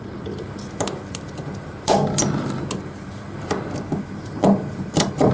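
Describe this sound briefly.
Sharp metallic clicks of a small automatic centre punch snapping against the remains of a broken stud inside a hardened thread chaser, breaking pieces of the stud loose.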